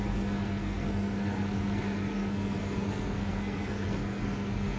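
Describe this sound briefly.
Steady mechanical hum: a constant low tone over an even rush of air, unchanging throughout.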